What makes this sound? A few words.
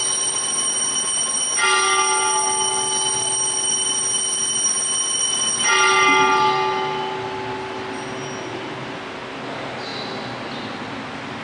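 bell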